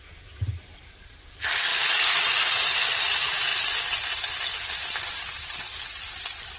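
Hot oil with fried onions poured into fish curry in a clay pot: it hisses loudly as it hits the curry, then sizzles and slowly dies down. A dull thump comes about half a second in, and a sharp knock near the end.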